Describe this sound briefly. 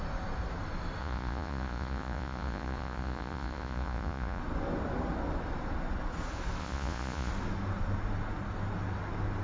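Steady industrial rumble and drone of a steel mill's converter hall, heard high up under the roof in the secondary metallurgy area.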